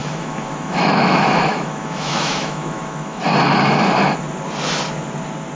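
Heavy breathing close to the microphone: louder breaths about every two and a half seconds, with fainter ones between. A single sharp click comes just after the start.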